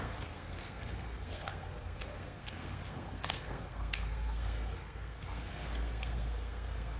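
Folded craft paper crinkling and rustling as it is handled, a scatter of small crisp clicks, the two sharpest about halfway through.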